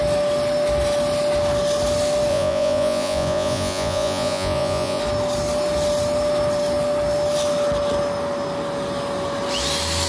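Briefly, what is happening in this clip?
A vacuum-type cleaning machine motor running with a steady whine.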